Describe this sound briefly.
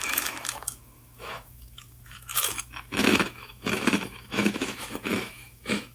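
A metal spoon stirring and pressing chocolate cereal balls in a bowl close to the microphone.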